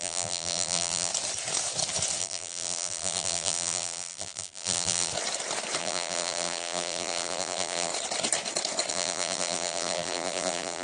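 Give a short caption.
Metal wire whisk beating an egg yolk into granular erythritol in a glass bowl. The wires make a rapid, gritty scraping and clicking against the glass.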